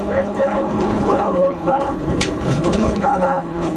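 Car engine heard from inside the cabin, running under load. Its note drops briefly around the middle and climbs again as the car lifts off and accelerates, with a sharp click a little after halfway.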